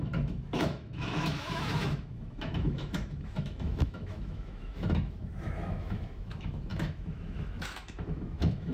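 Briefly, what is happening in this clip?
Clicks and knocks of hands working a metal cable clamp in a ceiling electrical box.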